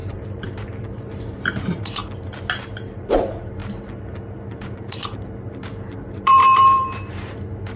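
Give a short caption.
A metal fork clinks and scrapes on a ceramic plate as spaghetti is twirled, giving a few short sharp clicks.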